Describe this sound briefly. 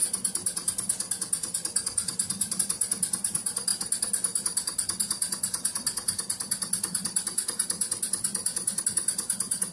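PM Research No. 4 vertical model steam engine running steadily, beating out a fast, even mechanical rhythm.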